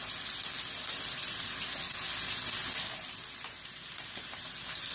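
Butter and olive oil with ginger and garlic sizzling in hot frying pans as sliced onion is added, with small pops and crackles. The sizzle grows louder near the end.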